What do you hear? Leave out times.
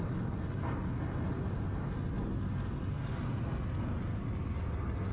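Loud, steady low rumbling roar from an immersive projection room's soundtrack.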